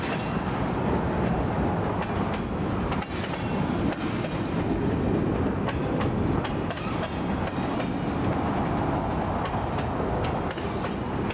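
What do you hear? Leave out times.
Freight cars of a passing mixed train rolling by: steady wheel-on-rail noise with a running clickety-clack of wheels striking rail joints.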